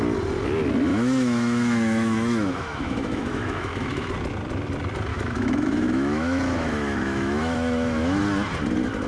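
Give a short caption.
Motorcycle engine revving up and down repeatedly.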